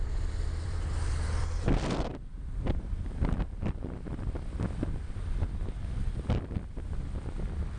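Steady low rumble of a car driving, with wind buffeting the microphone. About one and a half seconds in there is a loud rush of wind, and after it the rumble goes on with irregular thumps and crackles of wind on the microphone.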